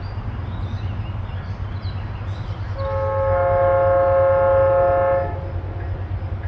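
Diesel locomotive air horn sounding one long blast, a chord of several notes lasting about two and a half seconds, starting about two and a half seconds in. Under it is a steady low rumble of diesel engines.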